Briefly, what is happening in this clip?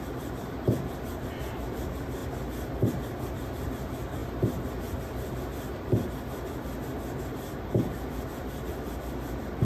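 Wooden rolling pin rolling out chapati dough on a wooden board.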